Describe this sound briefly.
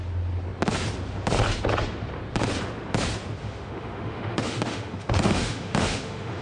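Fireworks display: aerial shells bursting in a run of sharp bangs.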